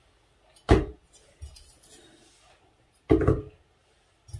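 Thuds and knocks of raw chicken chunks being dropped into a plastic blender jar, with a loud one about a second in and a longer cluster a little past three seconds; the blender motor is not running.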